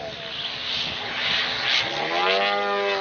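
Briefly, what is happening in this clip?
Giant radio-controlled Yak-55's 3W 150cc two-stroke petrol engine and propeller flying overhead.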